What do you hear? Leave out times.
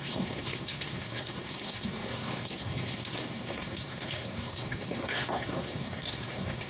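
Potato cutlets shallow-frying in hot oil in a frying pan: a steady sizzling hiss full of small crackles.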